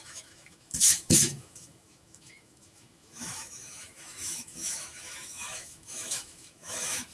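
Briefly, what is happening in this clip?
Graphite pencil drawing on paper.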